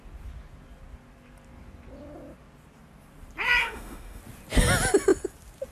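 A cat meowing twice over faint rustling. The first is a short call that rises and falls about three and a half seconds in; the second, about a second later, is louder and starts with a bump.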